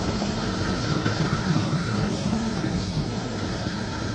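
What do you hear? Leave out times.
RC crawler's electric drive running as it climbs over gravel: a steady motor and gear whine that wavers slightly, over the crunch of the tyres on loose stones.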